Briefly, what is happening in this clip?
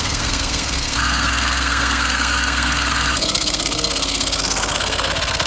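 Homemade single-cylinder steam motorcycle engine running on compressed air, its rods and crank turning the rear wheel and belt-driven car alternators; this is the first running-in of the rebuilt engine. The sound changes abruptly several times.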